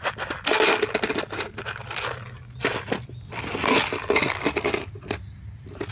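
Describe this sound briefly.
A plastic tub being pushed, knocked and scraped along asphalt by a dog, in repeated bursts of scraping and clattering.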